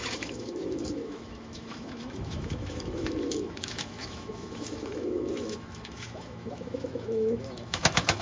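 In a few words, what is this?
pigeon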